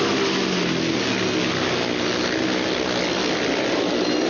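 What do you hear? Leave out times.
Speedway motorcycles' 500cc single-cylinder methanol engines running hard on the track, a steady engine drone whose pitch wavers slightly.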